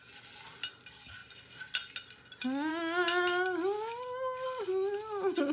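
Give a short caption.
Folded paper name slips rustling and shifting as a hand stirs them around in a glass jar.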